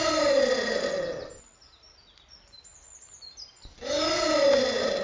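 Giant anteater calling twice, each a long, loud call of about two seconds whose pitch rises and then falls, with the second coming about three and a half seconds in. Faint high chirps sound between the calls.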